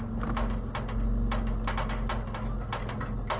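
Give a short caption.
A 1989 Toyota 4Runner's engine running steadily at low speed.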